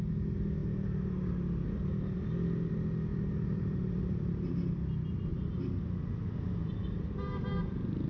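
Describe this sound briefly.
Honda RS150 (Sonic 150) single-cylinder engine running through a Suzuki Raider R150 Fi stock exhaust under way: the revs climb in each gear and drop at the shifts, several times over.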